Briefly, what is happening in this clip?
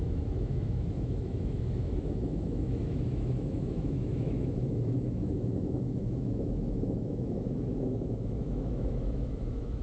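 Steady low rumble heard inside a car's cabin as the car drives slowly out of an automatic car wash.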